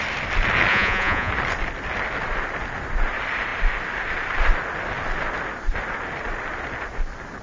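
Wind buffeting the microphone of a head-worn camera: a steady rushing noise with irregular low thumps and swells as gusts hit.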